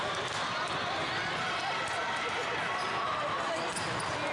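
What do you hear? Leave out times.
Busy indoor volleyball tournament hall: a constant mix of many voices from players and spectators on the courts, with volleyball strikes and bounces and sneaker squeaks on the sport-court floor, echoing in the large hall.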